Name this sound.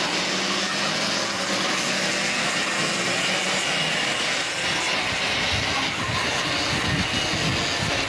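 kart engine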